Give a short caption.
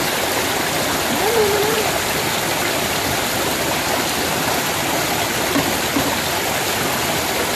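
Steady rushing of running water, as from a nearby stream.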